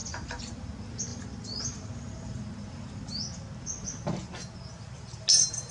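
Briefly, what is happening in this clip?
Baby macaque giving short, high rising chirps while eating.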